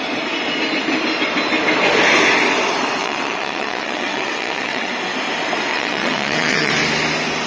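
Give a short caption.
Container wagons of the Fukuyama Rail Express freight train rolling past.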